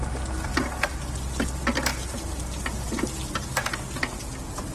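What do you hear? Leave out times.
Irregular metallic clicks and taps of hand tools and parts against the car's sheet metal and fittings as parts are worked loose in an empty engine bay, over a steady low hum and hiss.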